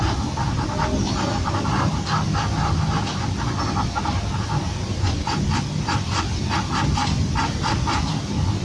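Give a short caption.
Graphite pencil scratching on paper in quick, short hatching strokes.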